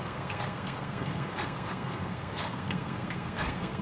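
Paintbrush being tapped to flick splatters of pearl watercolour onto a card: a run of light, irregular ticks, about two or three a second.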